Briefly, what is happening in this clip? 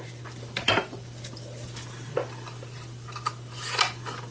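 Scattered light clicks and taps of rubber-stamping supplies being handled and put away, among them an ink pad, over a steady low hum.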